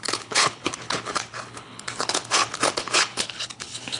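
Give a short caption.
Scissors cutting through sandpaper-like adhesive grip tape on its paper backing.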